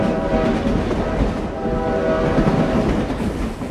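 A train passing at speed with its horn blowing, the horn dropping away near the end.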